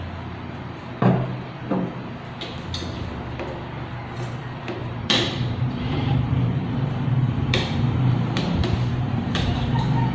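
Forks and knives clinking and scraping on plates during a meal: a handful of sharp clinks, the loudest about half a second in, over a low steady hum.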